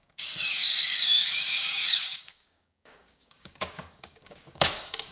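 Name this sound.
power drill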